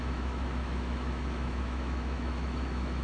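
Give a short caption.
Fire engine's motor running steadily at the fire scene: a constant low drone with a steady hum over it, unchanging throughout.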